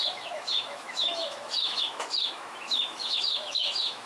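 Birds chirping in quick runs of short, high notes, several a second, again and again.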